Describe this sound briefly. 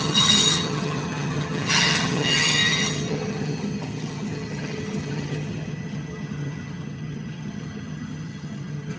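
Double-stack intermodal freight cars rolling past on a downgrade.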